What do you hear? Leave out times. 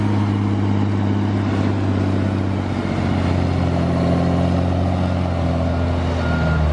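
Heavy diesel engines of a grapple skidder and a loaded log truck working under load as the skidder drags the truck through mud.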